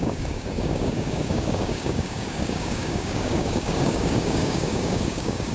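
Wind buffeting the microphone over the steady wash of sea surf around the camera.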